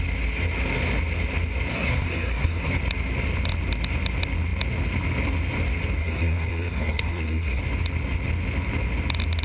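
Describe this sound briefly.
Motorboat running steadily under way, a continuous loud drone of engine with wind and water noise.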